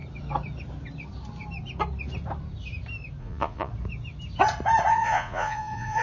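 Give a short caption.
Cuban-breed chickens clucking and calling.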